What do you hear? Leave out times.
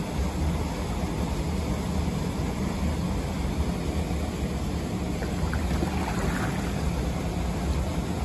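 Steady rush of flowing water from a stream and small waterfall running into a rock pool.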